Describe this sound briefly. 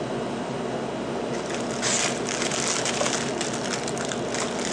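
Steel piston ring being worked by hand into the groove of an oversize piston: two single metallic clicks.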